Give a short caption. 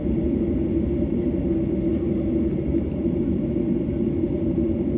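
Jet airliner cabin noise during taxi: the engines' steady hum over a low rumble from the rolling aircraft.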